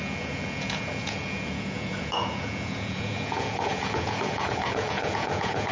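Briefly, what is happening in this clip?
Wire whisk beating thin gram-flour batter in a plastic bowl, with quick clicking and tapping of the wires against the bowl.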